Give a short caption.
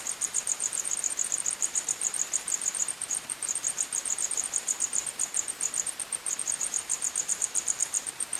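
Crickets chirping in a fast, continuous pulsing trill at two slightly different high pitches. The lower-pitched chirping stops briefly a few times while the higher one carries on.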